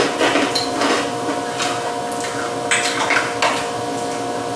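Crisp freeze-dried candy being chewed: scattered, irregular crunches and clicks.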